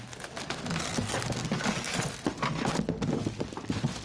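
Plastic wrapping crinkling and a cardboard box scraping and knocking as a pressure washer is worked out of its packaging, with many irregular sharp clicks and crackles.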